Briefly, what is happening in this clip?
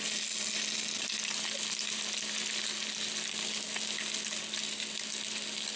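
Egg-soaked baguette slices sizzling in butter in a frying pan.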